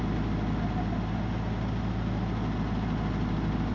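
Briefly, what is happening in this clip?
Tadano truck crane's diesel engine running steadily at a constant low speed.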